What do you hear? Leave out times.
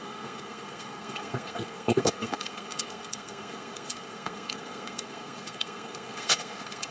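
Utility knife blade scraping and trimming small 3D-printed PLA parts, giving scattered light scrapes and clicks.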